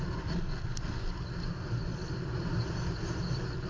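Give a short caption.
Steady wind rush and low rumble on a GoPro riding with a mountain bike at speed over rough ground, with small clicks and rattles now and then.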